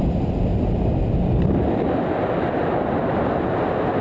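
Tandem paramotor's engine and propeller running in flight, mixed with heavy wind rush on the microphone. About two seconds in the deep rumble thins and the hiss of wind grows.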